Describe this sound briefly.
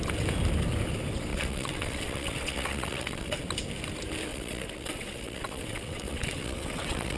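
Wind buffeting a helmet-mounted camera's microphone over the noise of mountain-bike tyres on a dirt trail, with scattered clicks and knocks from bumps.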